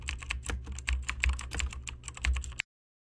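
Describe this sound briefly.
Fast typing on a computer keyboard: a quick, uneven stream of key clicks with a low steady hum beneath.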